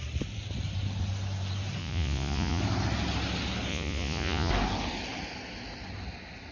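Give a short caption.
A motor vehicle driving past.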